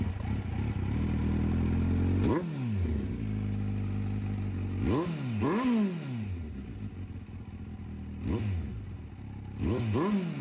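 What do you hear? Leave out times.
Kawasaki Z900's inline-four engine running through an Arrow Pro Race titanium slip-on exhaust with its dB killer removed. It idles, with about six sharp throttle blips that rise and fall back.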